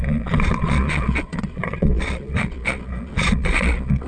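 Mountain bike rolling fast over a rough dirt singletrack, its frame and drivetrain clattering with many short knocks over roots and stones, above a steady low rumble.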